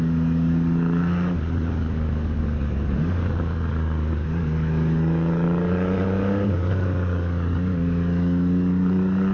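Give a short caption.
Motorcycle engine running under way. Its pitch climbs under acceleration and drops sharply at each gear change, between stretches of steady cruising.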